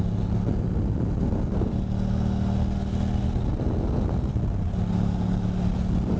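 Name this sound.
motorcycle engine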